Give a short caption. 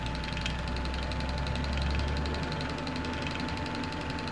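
The two small stepper motors of a mini drawing laser projector chattering rapidly as they swing the beam to trace patterns, over a steady whine.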